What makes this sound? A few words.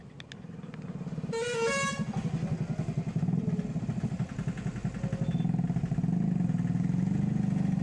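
vehicle engine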